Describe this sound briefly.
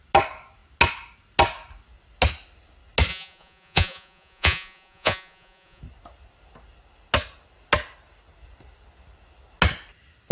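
Machete chopping wooden poles.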